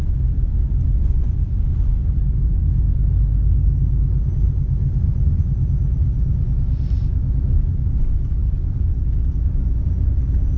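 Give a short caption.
Low, steady rumble of a Volvo FH 460 truck heard inside the cab while driving: its 13-litre six-cylinder diesel and road noise, with a few faint clicks.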